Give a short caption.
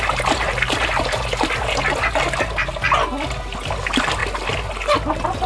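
A flock of ducks quacking and honking.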